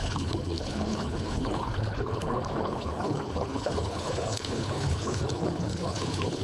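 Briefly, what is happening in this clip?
Underwater sound picked up by a camera in its housing: a steady low wash with uneven gurgling from a scuba diver's exhaled bubbles.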